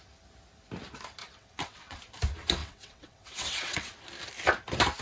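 Paper handling: a sheet of notepad paper rustling as it is brought in and laid down on a worktop, among a scatter of light knocks and clicks and one dull thump.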